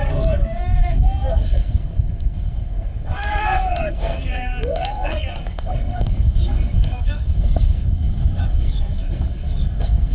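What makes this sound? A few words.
cricket bat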